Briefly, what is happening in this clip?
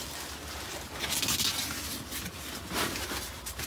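Rustling and scraping of bedding, a cushion and its cover being handled as a van bed is folded into a seat, with a couple of sharp knocks.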